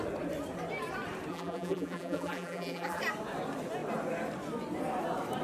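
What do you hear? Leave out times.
Overlapping chatter of a group of teenage girls talking at once.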